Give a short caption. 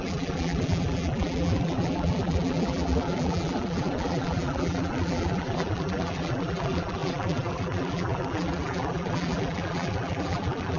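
Ocean surf breaking and washing up the beach, a steady rush of noise with no single wave standing out.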